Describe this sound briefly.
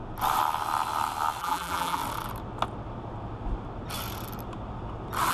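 Cordless ratchet running in bursts as it drives fasteners into a truck's rear door glass assembly.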